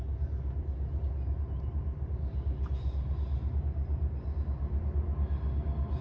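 Low, steady rumble of an approaching train's locomotives, not yet in sight, growing slightly louder toward the end.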